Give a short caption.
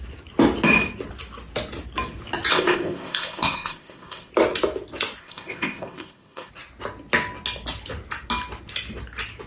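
Chopsticks and spoons tapping and clinking against ceramic bowls during a meal, with chewing in between: an irregular scatter of short clicks and taps, a few of them ringing briefly.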